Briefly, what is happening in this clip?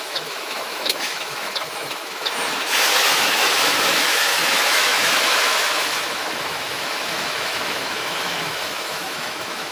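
Street traffic and vehicle noise.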